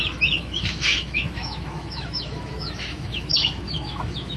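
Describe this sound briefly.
Backyard chickens clucking and chirping.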